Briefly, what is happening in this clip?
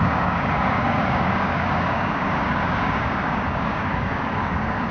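Steady outdoor background rumble with a faint steady hum.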